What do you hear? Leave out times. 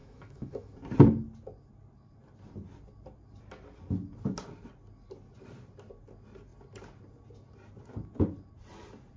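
Scattered plastic clicks, knocks and rubbing as a plastic RO water-purifier tap is twisted and worked loose from the water tank.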